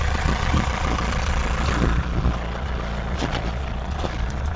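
A farm vehicle's engine idling with a steady, low, even hum.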